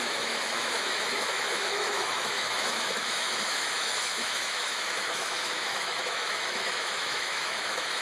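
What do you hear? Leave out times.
HO-scale model train rolling along the layout track: a steady rushing rattle of small metal wheels on rails.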